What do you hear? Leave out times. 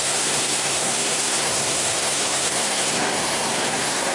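Banks of water spray nozzles drenching a car body in a water-leak test booth, a steady hiss of spray and water drumming on the bodywork.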